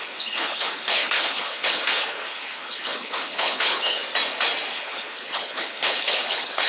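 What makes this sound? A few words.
freight train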